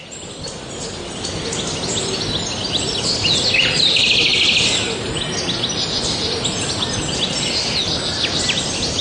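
Birds singing, with many short chirps and a rapid trill about three and a half seconds in, over a steady high hiss; the sound fades in at the start.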